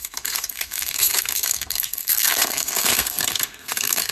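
A Topps Stadium Club trading-card pack wrapper crinkling and tearing as it is pulled open by hand: a dense, uneven crackle that is loudest a little past the middle.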